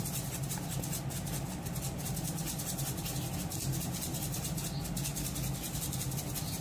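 Dried oregano being shaken from a plastic shaker jar, a fast steady rattle that stops near the end, over a steady low hum.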